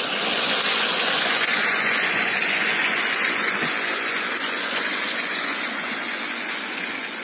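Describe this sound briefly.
Wood campfire burning under a grill of cooking food.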